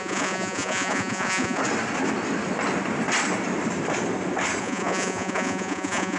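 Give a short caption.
Passenger train cars rolling slowly past close by, their wheels clacking irregularly over the rail joints.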